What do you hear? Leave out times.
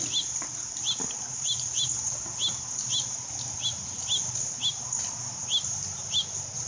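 A steady, high insect chorus.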